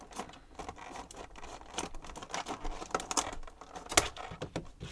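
Stiff clear plastic clamshell blister package of a diecast two-pack being handled and worked open by hand: irregular crackles, clicks and scrapes of the plastic, with a few sharper snaps about two, three and four seconds in.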